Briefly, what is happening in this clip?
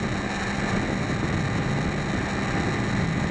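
Electric motor and propeller of a Mini Skywalker model plane running steadily in flight, a constant whine over a rush of air, heard from on board.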